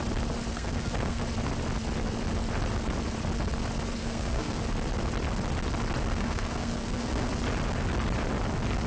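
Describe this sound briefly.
Quadcopter's electric motors and propellers whining steadily, recorded from the drone's own onboard camera.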